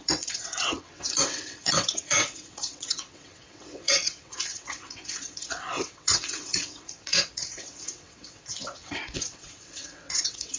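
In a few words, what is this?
cutlery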